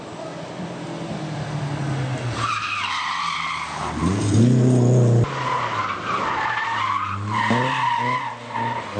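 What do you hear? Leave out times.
Historic rally cars driven hard one after another on a loose gravel stage. The engines rev up and down through the gears, and gravel crunches and sprays under the sliding tyres.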